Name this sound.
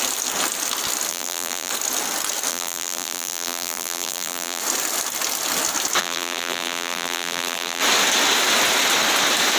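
rain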